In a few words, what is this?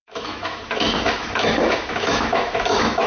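gas torch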